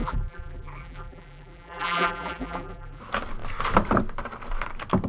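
Hands handling a cardboard trading-card box and a clear plastic card case: a soft rustle a little over one and a half seconds in, then a series of light clicks and taps.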